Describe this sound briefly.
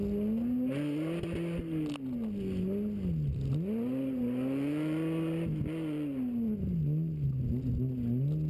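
Mitsubishi Magna's V6 engine revving hard and easing off over and over.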